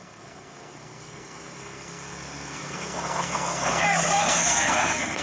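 Small motor of a motorized beer cooler running as it is ridden toward the listener, growing steadily louder. Near the end come a few knocks as the cooler tips over and the rider falls off.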